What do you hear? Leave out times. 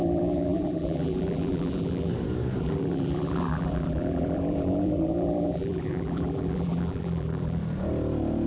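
Small four-stroke pit bike engine under race throttle, revving up and dropping back again and again as the rider accelerates, shifts and backs off through the track's corners and straights.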